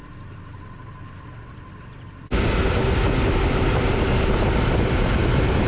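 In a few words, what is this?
motorboat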